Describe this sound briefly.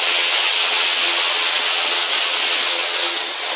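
Dudhsagar waterfall's steady rush of falling water: an even, unbroken hiss.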